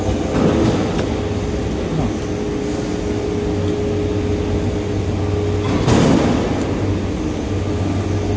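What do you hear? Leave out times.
Steady machine hum with a constant low tone, broken by a few brief rustling bursts.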